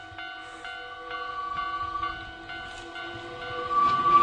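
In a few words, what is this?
level crossing bell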